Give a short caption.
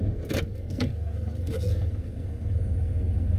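Engine and road noise inside the cab of a 1996 Chevy under way.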